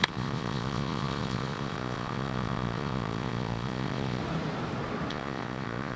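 Steady outdoor background noise, a low rumble with a faint hiss, broken by one sharp click just after the start.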